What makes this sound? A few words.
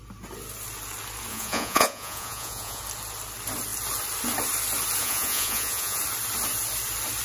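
frying pan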